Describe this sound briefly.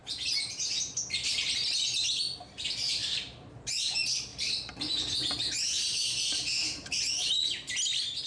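Lovebirds chirping.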